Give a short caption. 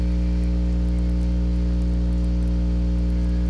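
Steady electrical mains hum with a buzzy stack of overtones, unchanging in level throughout.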